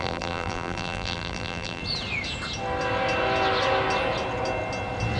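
Horn of an approaching Florida East Coast Railway freight train sounding a steady chord in the distance from about three seconds in, over the low rumble of the diesel locomotives, which grows near the end. A bird's falling whistled call comes three times.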